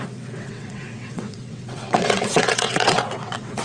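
Small cardboard Lego set box being picked up and handled: a cluster of scrapes and taps starting about two seconds in and lasting about a second and a half.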